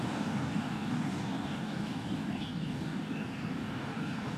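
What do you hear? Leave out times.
New Holland T7.270 tractor's six-cylinder diesel running steadily under load, pulling a New Holland Roll-belt 190 round baler whose pickup and belts are gathering and rolling hay. A continuous mechanical drone that grows slowly fainter.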